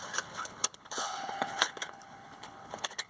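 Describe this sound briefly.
Thin metal plates of a hinged folding pocket stove clicking and clinking as they are fitted together.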